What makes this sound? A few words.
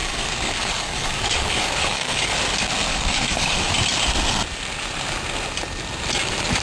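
bicycle tyres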